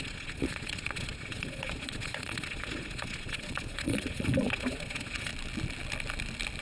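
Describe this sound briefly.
Underwater ambience over a coral reef, heard through the camera's waterproof housing: a steady crackle of many small clicks over a low hiss.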